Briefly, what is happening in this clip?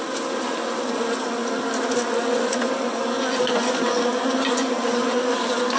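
A package of Saskatraz honeybees buzzing: a steady, even hum with a low drone and a higher overtone above it. A few faint clicks stand out here and there.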